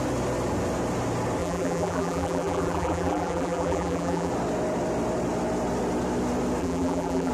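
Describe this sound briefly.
Tractor-driven wheat thresher running under load while threshing wheat: a loud, steady mechanical hum from the machine and the tractor driving it, with a few held tones and no breaks.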